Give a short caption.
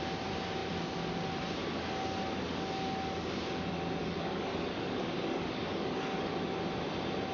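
2006 Mazak QTN-200MS CNC lathe running under power: a steady whine over an even mechanical hum.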